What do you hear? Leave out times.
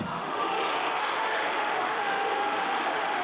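Football stadium crowd noise during an attack.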